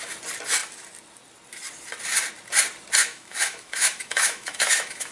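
Sandpaper rolled around a model glider's tail boom, rasping back and forth inside the wooden rear opening of the fuselage, sanding the opening out so the boom fits. Quick strokes come about two to three a second, with a short pause about half a second in.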